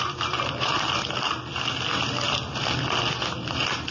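Plastic Oreo biscuit wrapper crinkling in the hand as crushed biscuits are shaken out of it into a ceramic mug, in irregular crackles throughout.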